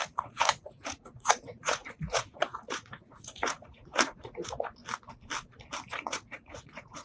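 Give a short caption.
A person eating crisp raw vegetables, among them a spring onion stalk: crunchy bites and chewing.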